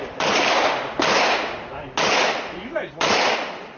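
Four pistol shots about a second apart, each trailing off in a long echo.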